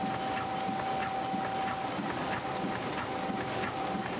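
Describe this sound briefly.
Tymi Ustar-102 UV spot coating machine running: a steady, dense mechanical clatter with a steady whine running through it.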